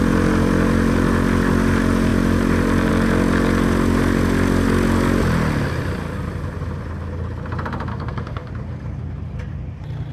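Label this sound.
aircraft engine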